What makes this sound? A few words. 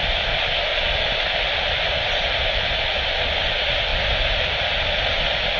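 radio static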